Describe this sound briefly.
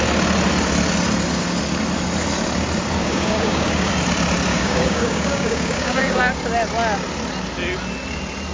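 Engines of several small race cars running steadily as they lap a dirt oval, the sound rising and falling a little as the pack goes around.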